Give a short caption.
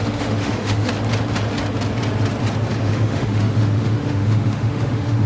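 Air blower used for clearing debris.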